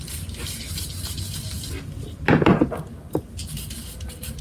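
Aerosol bug-spray cans being handled and knocked together, with two sharp clunks about halfway through and a lighter knock a little later, amid faint rubbing and rustling.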